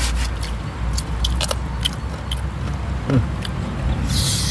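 Close-up eating sounds: small clicks and crackles of fingers picking at grilled chicken and rice on a banana leaf, over a steady low rumble, with a short hissing rustle near the end.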